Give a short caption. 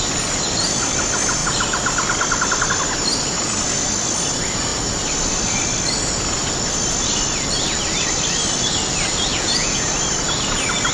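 Insects chirping in a steady, high-pitched pulsing drone.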